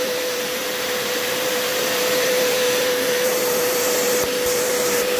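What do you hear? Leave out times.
Hoover Power Scrub Deluxe carpet cleaner's suction motor running with a steady whine, drawing the last water up out of the nozzle so it doesn't drip.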